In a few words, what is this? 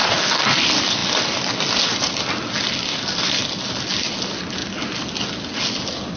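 seaweed chewing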